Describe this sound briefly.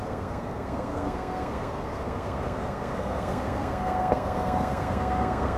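Diesel train running past.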